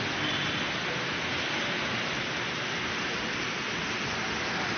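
Steady background noise without distinct events or any running engine.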